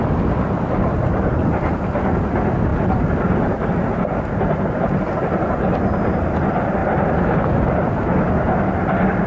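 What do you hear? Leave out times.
Two steam locomotives double-heading a passenger train, working hard at a distance, under a heavy low rumble of strong wind buffeting the microphone.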